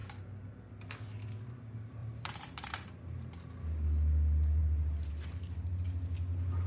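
Ceramic filter rings and pebbles set down one by one on the glass floor of a tank, giving sharp clinks and clicks, with a cluster about two and a half seconds in. A loud, steady low hum comes in about three and a half seconds in and holds to the end.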